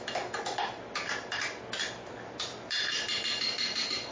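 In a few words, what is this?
spoon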